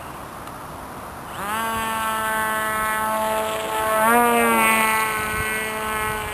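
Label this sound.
RC airplane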